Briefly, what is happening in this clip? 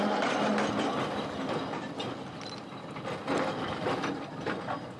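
Electric double-deck tram running along its track and passing close by: motor whine and wheels on the rails, loudest as it goes past.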